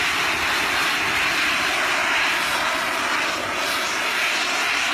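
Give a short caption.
Turbine engines of a jet-powered hoverboard running at high power, a loud continuous jet roar and whine as it lifts off and flies.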